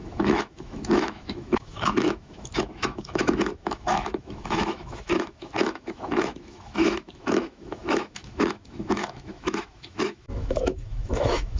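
Close-miked crunching of a block of dry white chalk being bitten and chewed, about two crunches a second. About nine and a half seconds in it changes to wetter chewing of chalk mixed into a paste, with a low hum behind it.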